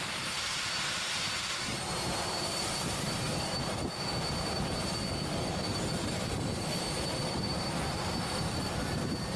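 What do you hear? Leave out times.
Handley Page Victor K.2's Rolls-Royce Conway jet engines starting up: a steady high whine over a low rumble.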